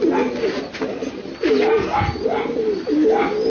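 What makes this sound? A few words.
pigeon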